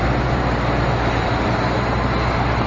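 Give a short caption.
City street traffic: vehicle engines and tyre and road noise, with wind buffeting the microphone.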